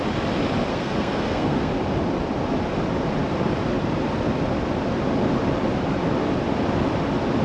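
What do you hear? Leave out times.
Car driving along a narrow country lane: steady tyre and road rumble with a low, even engine hum.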